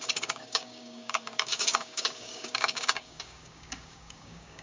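Light clicks and taps of a precision screwdriver undoing the tiny screws inside a OnePlus 3T, fast and irregular for about three seconds, then only a few scattered clicks.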